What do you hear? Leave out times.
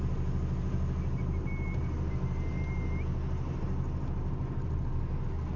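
Tata 3118 truck's diesel engine running steadily as a low drone, heard from inside the cab while the truck creeps along.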